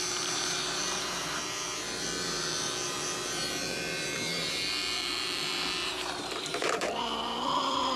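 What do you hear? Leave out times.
Cordless electric pet clippers running steadily as they shave matted fur off a long-haired cat.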